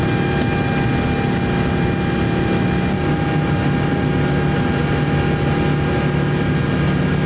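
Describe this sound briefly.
Steady cabin noise inside an Airbus A350-900 climbing after takeoff: its Rolls-Royce Trent XWB engines and the rush of air over the fuselage, with a steady hum and a fainter whine on top.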